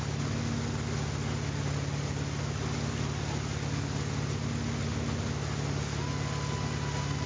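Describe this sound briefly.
Towing motorboat's engine running steadily at speed, a constant low hum, under a continuous rush of water and wind noise.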